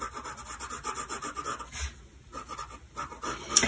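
Pencil shading on drawing paper: faint, quick, even scratching strokes, with a short pause a little after halfway before a few more strokes.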